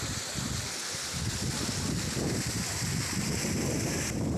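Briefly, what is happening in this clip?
Stream water rushing and trickling over stones, a steady hiss, with wind buffeting the microphone in irregular low gusts.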